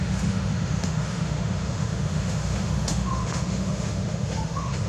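A steady low rumble, with a few sharp crackles of dry leaves as a macaque rummages in the leaf litter with its hand, and a few faint short chirps in the second half.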